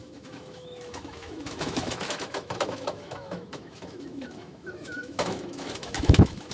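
Caged domestic pigeons cooing, with rustling and knocking as a pigeon is handled close to the microphone, and two heavy bumps near the end.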